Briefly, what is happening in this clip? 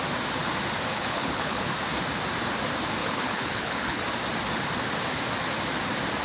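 Steady rushing of a stream, an even hiss of flowing water that does not change.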